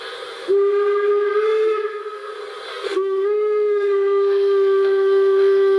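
Steam-locomotive whistle played by the ESU LokSound 5 XL sound decoder in an LGB model of the HSB Neubaulok 99 7237-3 (Schwoboda sound project, from its own recordings). A short blast comes about a second in, and a long, steady blast from about three seconds in, with a hiss between them.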